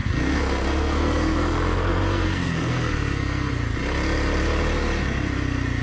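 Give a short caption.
Dirt bike engine of a 2020 Kawasaki KLX300R, a single-cylinder four-stroke, running continuously and revving up and down again and again under changing throttle.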